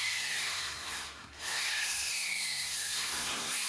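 Corded electric hand drill boring into a small metal part clamped in a bench vise. Its whine falls in pitch as the bit bites. It eases off briefly about one and a half seconds in, then runs on.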